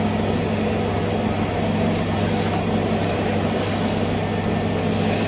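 Steady low machine hum of kitchen equipment, such as a ventilation fan or refrigeration unit, with faint soft strokes of a long knife slicing through a raw salmon fillet on a plastic cutting board.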